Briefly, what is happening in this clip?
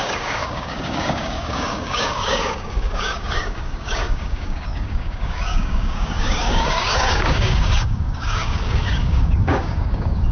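Traxxas Maxx Slash 6S short-course RC truck driving hard on dirt: the brushless motor and drivetrain whine, rising and falling in pitch again and again as the throttle is worked, over the rumble of the tyres, with a few sharp knocks.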